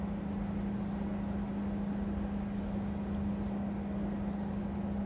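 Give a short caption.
Steady low hum of an idling engine under short hisses of aerosol spray paint.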